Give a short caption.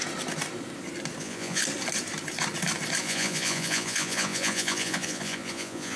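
A tiny plastic spoon scraping and clicking rapidly against a small plastic tray as ketchup powder and water are stirred into a sauce.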